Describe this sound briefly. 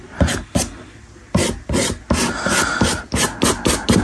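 Nupastel hard pastel stick stroking across Clairefontaine pastel paper.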